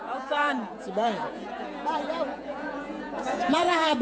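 Several people talking at once, a low chatter of overlapping voices between the amplified microphone voice's lines.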